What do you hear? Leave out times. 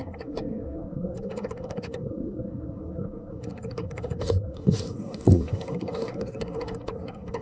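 Scattered small clicks and knocks.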